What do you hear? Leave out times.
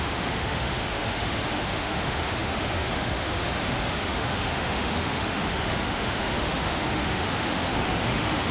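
Rapids of a swollen, muddy river gushing over rocks: a steady rush of water that grows slightly louder.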